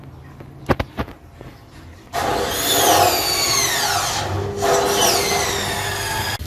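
A couple of sharp knocks, then a small motor starts abruptly about two seconds in and runs for about four seconds with a whine that falls in pitch, before cutting off suddenly.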